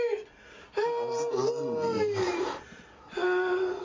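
A person's voice wailing in long, high drawn-out cries, each sagging in pitch at its end: one fading out just after the start, another about a second in lasting well over a second, and a third starting near the end.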